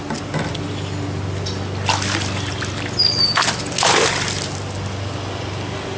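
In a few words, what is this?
fish splash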